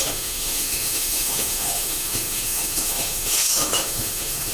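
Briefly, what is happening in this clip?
Onion and spice masala sizzling in oil in a metal kadai while a metal spatula stirs and scrapes it.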